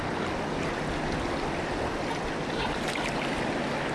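Fast, shallow river water rushing over stones around a wading angler: a steady rush of moving water, with a few faint clicks.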